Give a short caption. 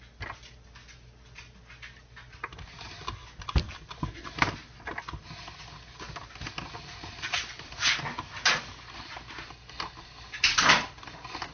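Hand-cranked pasta roller and sheets of dough being handled: scattered clicks and knocks with soft rustling.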